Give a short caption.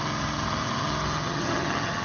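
CNC milling machine cutting a metal block with a milling cutter under flood coolant.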